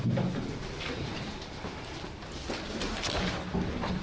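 Meeting-room background with a faint, brief voice near the start and one sharp knock or click about three seconds in.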